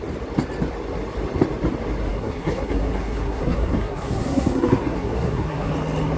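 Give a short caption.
Passenger coaches of a moving train heard from on board: a steady rumble with the wheels clicking and clacking over rail joints.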